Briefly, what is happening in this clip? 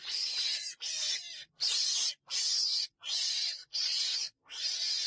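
Repeated calls of a chồn đèn, a small weasel, played as a hunting lure.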